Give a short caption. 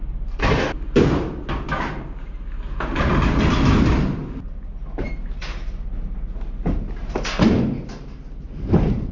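A metal clothes dryer being dragged, scraped and lifted into a cargo van, with repeated knocks and thumps of its sheet-metal body against the van, over a steady low hum.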